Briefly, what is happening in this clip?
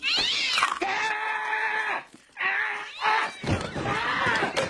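Cat yowling and screeching in several long, loud, wavering cries as it attacks, broken by short knocks.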